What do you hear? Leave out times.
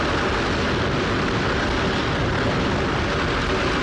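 J-2X hydrogen-oxygen rocket engine firing on its test stand: a loud, steady noise that does not change.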